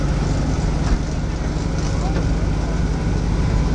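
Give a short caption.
Farm tractor engine running steadily while pulling a hay ride wagon.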